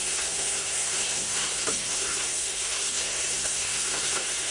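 Kitchen faucet running steadily into a carbon steel wok in a stainless steel sink, the stream splashing off the pan as it is rinsed, with a few faint clicks.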